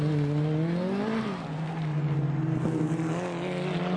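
Opel Kadett C rally car's engine running hard as the car pulls away. Its note climbs for about a second and a half, drops back, then holds fairly steady.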